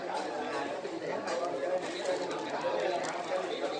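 Overlapping chatter of several people talking at a dining table, no single voice clear.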